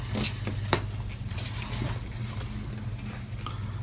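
A near-quiet room with a steady low hum and a few faint light clicks of playing cards being drawn and handled on a wooden table.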